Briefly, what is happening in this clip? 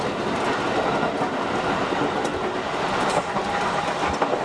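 Running noise heard aboard JR West 223 series electric motor car KuMoHa 223-3009: a steady rumble of wheels on rail with an even hum, and scattered short clicks from the track.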